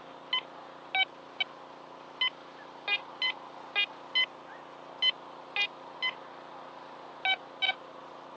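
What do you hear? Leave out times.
Quest Q20 metal detector giving about fifteen short beeps as its search coil is swept over the sand.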